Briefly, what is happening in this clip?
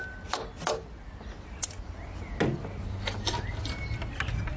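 Metal hand tools clinking and tapping against the timing-belt end of a Toyota 5VZ-FE V6 as bolts and parts are worked loose: many sharp irregular clicks, some ringing briefly.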